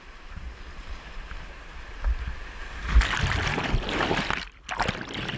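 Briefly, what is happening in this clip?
Whitewater rapids rushing around a kayak, with wind and water buffeting the camera microphone.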